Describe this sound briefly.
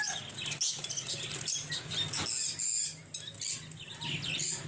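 Fischer's lovebirds flapping their wings hard inside a wire cage, fluttering and knocking against the bars as a hand reaches in to catch them.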